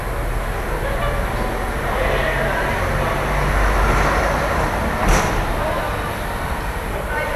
Ascolto il tuo cuore, città, I listen to your heart, city. Several chapters **SCROLL DOWN FOR ALL RECORDINGS** - Noon’s bells with dog at Easter in the time of COVID19 Soundscape
"Noon’s bells with dog at Easter in the time of COVID19" Soundscape
Chapter LXII of Ascolto il tuo cuore, città. I listen to your heart, city
Sunday April 12th 2020. Fixed position on an internal terrace at San Salvario district Turin, thirty three days after emergency disposition due to the epidemic of COVID19.
Start at 11:30 a.m. end at 00:35 p.m. duration of recording 1h:05’:00”